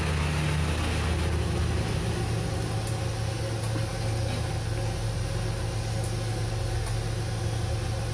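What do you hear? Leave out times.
Steady low hum in the background.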